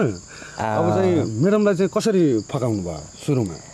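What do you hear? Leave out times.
Steady high-pitched insect chirring, unbroken behind continuous speech.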